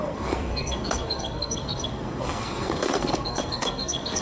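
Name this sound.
bird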